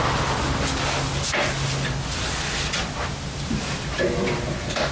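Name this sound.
water tap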